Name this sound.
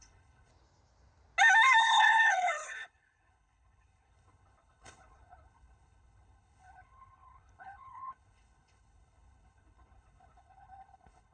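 rooster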